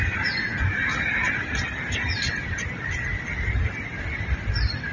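Outdoor ambience of short, falling bird chirps every second or two over a steady high-pitched drone and a low rumble.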